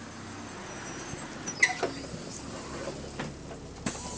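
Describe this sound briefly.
Arriva London bus T142 drawing up to the stop, its engine and cooling fan making a low hum with wavering tones that grows louder as it arrives.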